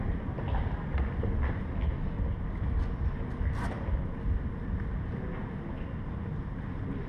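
Steady low rumble with a windy hiss, like wind noise on the microphone, broken by a few short sharp clicks and knocks.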